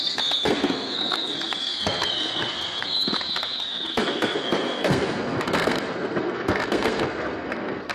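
Fireworks display: a dense string of shell bangs and crackling bursts. Several high whistles, overlapping and gliding slowly down in pitch, run through the first five seconds.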